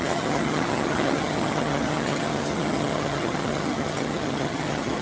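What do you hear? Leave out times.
Steady street traffic noise from a Tatra T3 tram and cars pulling away along a cobbled street.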